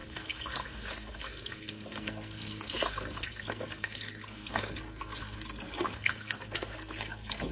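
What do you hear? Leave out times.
Chicken broth pouring from a carton into a stainless steel stockpot, splashing unevenly as it fills over the chopped tomatoes, with a steady low hum underneath.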